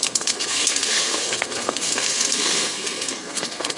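Freshly caught small-mouth smelt flopping and slapping on wet ice, an irregular patter of small sharp clicks and slaps.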